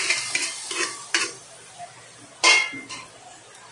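Lumps of jaggery tipped from a steel bowl into a steel pan of boiling water: a run of light knocks and clinks of metal on metal over the first second and a half, then a louder metal clank with a short ring about two and a half seconds in.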